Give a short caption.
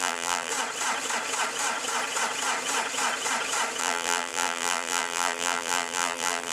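Turbo-diesel engine running steadily with a rapid, even clatter, its speed held by hand at the rotary injection pump's throttle lever.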